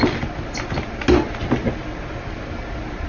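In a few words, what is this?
marker on glass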